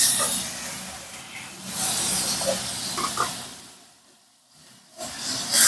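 Tomatoes and ginger sizzling in oil in a hot frying pan as they are stirred; the sizzle comes in two loud spells and then dies down. Near the end, water poured into the hot pan hisses loudly.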